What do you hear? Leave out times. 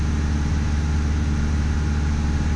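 Piper PA-28-161's four-cylinder Lycoming engine and propeller droning steadily at cruise power inside the cockpit.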